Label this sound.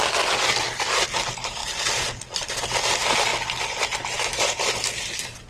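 dry material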